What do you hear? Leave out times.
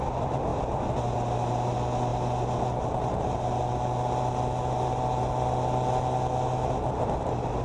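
Formula Mazda's 13B two-rotor rotary engine running hard on track.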